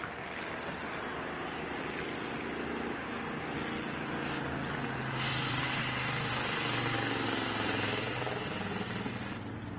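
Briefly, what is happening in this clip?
Two Canadian Pacific EMD diesel locomotives, a rebuilt SD30C-ECO and SD40-3 with two-stroke EMD engines, work past hauling a freight train: a steady diesel drone whose pitch slowly shifts.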